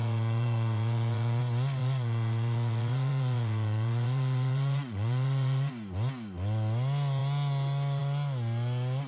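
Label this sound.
chainsaw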